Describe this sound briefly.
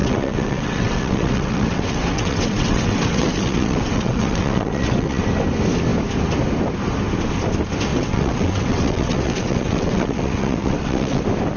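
A motorcycle taxi cab riding along a road, heard from inside its open-sided passenger compartment: the engine runs steadily under the road and wind noise, and wind buffets the microphone.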